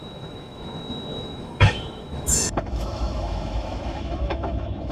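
Express passenger train running on its rails, heard from inside the coach: a steady low rumble with a few wheel clicks. It sets in about halfway through, right after a sharp knock and a short hiss.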